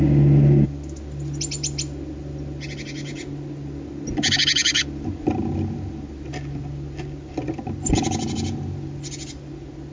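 Tits at a garden feeder giving short, rapid rattling calls, about five of them, the loudest about four and a half seconds in. A low steady rumble stops about half a second in and returns near the end.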